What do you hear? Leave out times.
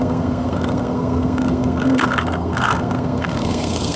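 A Rubik's cube being turned by hand: its plastic layers click and clack at irregular moments.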